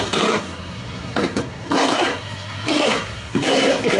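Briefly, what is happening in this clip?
Plastic snow shovel scraping a thin layer of wet snow off a paved walkway, in many repeated strokes, some short and some longer pushes.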